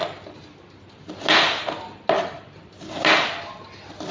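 A kitchen knife chopping on a plastic cutting board: about five separate, sharp chops at irregular intervals, roughly a second apart.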